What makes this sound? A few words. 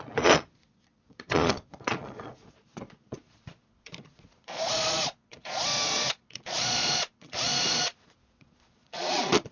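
power drill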